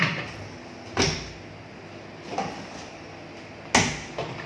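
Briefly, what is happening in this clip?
Household items handled and set down at a kitchen sink.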